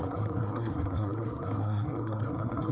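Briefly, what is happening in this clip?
Steady wind rush and road rumble on a bicycle-mounted action camera while riding on asphalt, a continuous low rumbling noise.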